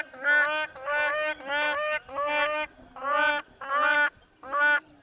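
Grey crowned crane calling: a run of nasal honks, about two a second, each note arching up and down in pitch.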